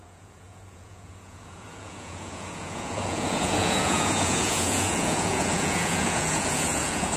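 Train passing close by: its rumble builds over a couple of seconds, stays loud for several seconds, then fades away.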